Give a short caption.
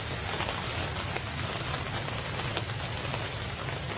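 Steady rushing noise at an even level, with no distinct calls or knocks.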